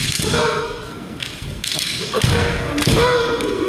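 Kendo exchange: sharp cracks of bamboo shinai striking and feet stamping on a wooden floor, several times, with long drawn-out kiai shouts from the fencers.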